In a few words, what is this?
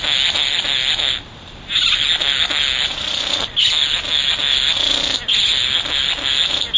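bowerbird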